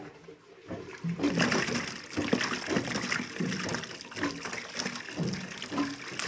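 Hands sloshing and splashing in shallow muddy water while groping through the mud for fish by hand. The splashing is irregular and grows louder and busier from about one and a half seconds in.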